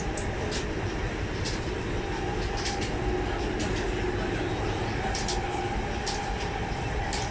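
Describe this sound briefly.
Interior running noise of a Guangzhou Metro Line 6 linear-induction-motor train in a tunnel: a steady rumble with a faint whine, broken by frequent sharp clicks.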